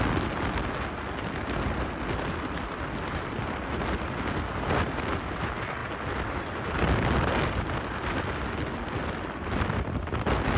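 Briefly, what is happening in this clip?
Loud, continuous rumbling wind noise buffeting the microphone, rising and falling without any steady tone.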